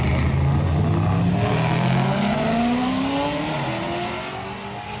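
A C6 Corvette's V8 and a Chevrolet Silverado pickup launching side by side down a drag strip. The engines rev up with pitch climbing through the gears, then fade as the cars pull away.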